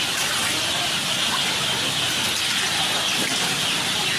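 Steady outdoor background hiss with a few faint ticks, and one dull knock just after the start.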